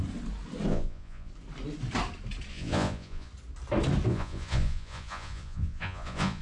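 Scattered short clicks and rustles, one every second or so, from handling plastic-packaged fishing lures hanging on display pegs; a hand touches a packet near the end.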